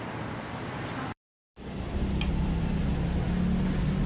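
Steady background noise, broken by a short silent gap about one and a half seconds in, then a loud steady low hum of a running engine.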